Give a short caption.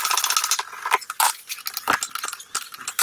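Metal hand tools clinking and rattling against the engine as the fuel tank is unbolted from a Solex 3800 moped engine.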